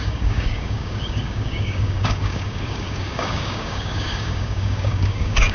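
A boat's engine drones steadily under wind noise on the microphone and rushing water. About five and a half seconds in, louder, ragged gusts of wind and water noise take over.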